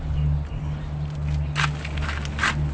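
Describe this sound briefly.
Dry debris rustling and scraping as it is picked by hand out of an opened concrete burial niche, in several short crackly bursts, over a steady low hum.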